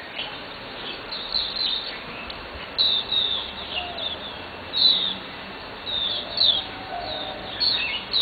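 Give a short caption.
Small songbirds chirping.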